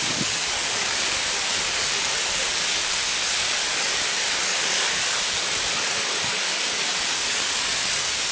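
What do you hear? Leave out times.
Typhoon wind and heavy rain: a steady rushing noise of driving rain and bamboo and trees thrashing in the gale.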